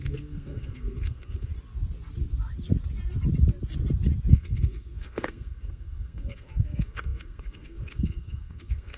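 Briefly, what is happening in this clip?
Barber's scissors snipping hair cut over a comb, in quick runs of short crisp snips with brief pauses between, over a low rumble.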